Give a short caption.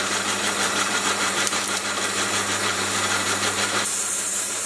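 Geared-head metal lathe running steadily while a cutting tool turns an MDF disc into a honing wheel, shaving off the MDF.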